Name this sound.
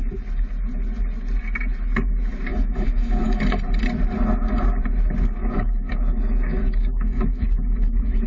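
sailboat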